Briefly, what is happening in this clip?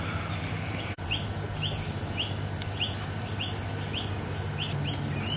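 Birds chirping outdoors.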